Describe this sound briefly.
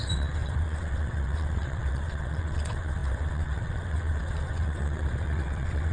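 A steady low rumble.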